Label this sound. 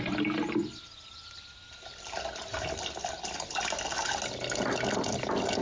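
running water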